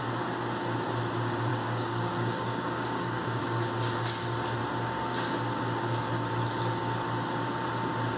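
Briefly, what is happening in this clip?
Steady machine hum with a faint whine on top, running without change, like a fan or cooling unit. Now and then a few light clicks and taps from a knife working on a cutting board as a salmon is filleted.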